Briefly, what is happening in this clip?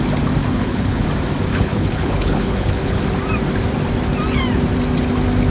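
Water running down a stone water-wall fountain: a steady trickle and splash, with a low hum that comes and goes.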